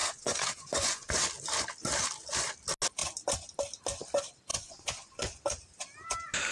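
Wooden pestle pounding chopped ingredients in a metal bowl in steady strokes, about three a second, with a wet, mashing knock. The strokes thin out and stop about five and a half seconds in.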